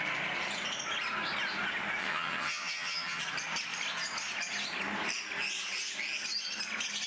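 Dense chorus of many caged small parrots and finches chirping and squawking at once, never pausing.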